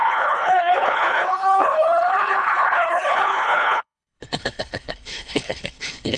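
Two huskies howling together, long overlapping howls that waver in pitch and cut off about three and a half seconds in. After a brief gap comes a rapid run of short clicks and smacks, several a second.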